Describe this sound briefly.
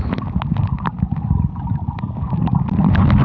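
Muffled underwater water noise heard through a submerged camera: irregular low thuds of water moving and sharp clicks and knocks against the housing.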